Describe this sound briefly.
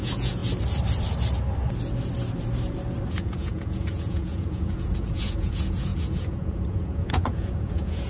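A spatula scraping paste across a carved wooden stamping block in quick repeated strokes.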